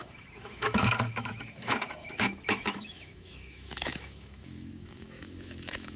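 Irregular knocks and clatters of a plastic bucket being handled, with rustling through grass and plants as a hand reaches in around a young elderberry bush. A low steady hum comes in past the middle.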